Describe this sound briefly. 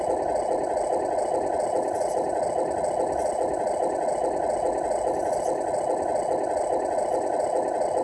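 Simulated truck diesel engine idling steadily, played through the small speaker of the Tamiya MFC-01 multi-function control unit in a 1/14 Scania R470 RC tractor truck.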